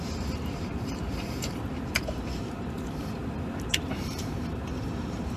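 Steady low rumble of a pickup truck's cab, with a couple of faint clicks from chewing about three and nearly four seconds in.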